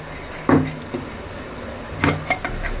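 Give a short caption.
Stainless steel lid of a tiffin container being prised open and lifted off: several short, light metallic clicks and clinks.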